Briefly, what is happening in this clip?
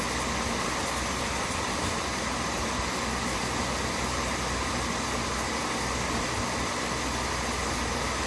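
Steady low room hum and hiss, like a fan or air conditioner.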